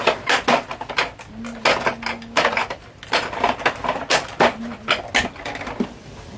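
Hard plastic parts of a Bruder John Deere 7930 toy tractor clicking and knocking as they are handled and fitted together: a string of irregular sharp clicks that thins out after about five and a half seconds.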